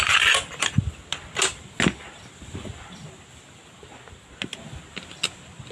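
Metal parts of a Honda Revo front fork being put together by hand: a short scrape of the chrome inner tube and damper rod sliding together, then a few sharp metallic clinks over the next two seconds and some faint taps later as the tube is worked into the lower slider.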